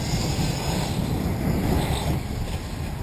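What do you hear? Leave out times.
Wind buffeting the microphone: a steady rushing noise, heaviest in the low end.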